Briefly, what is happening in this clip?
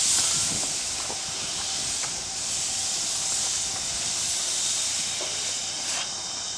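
Steam locomotive standing on a turntable while it is turned, its steam hissing steadily with scattered knocks and clanks.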